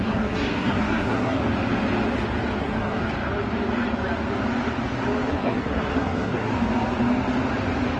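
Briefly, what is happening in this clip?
A pack of street stock race cars running hard on a dirt speedway oval. The mass of engines goes on loudly and without a break, swelling and easing as the cars go through the turns.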